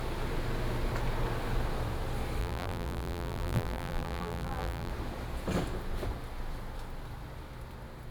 東港陸橋, 宜蘭市小東里 - In the bridge of the night market
Night market, In the bridge of the night market, Traffic Sound, Very hot weather